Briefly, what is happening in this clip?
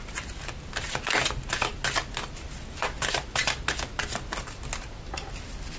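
A deck of oracle cards being shuffled by hand: a faint, irregular string of soft card clicks.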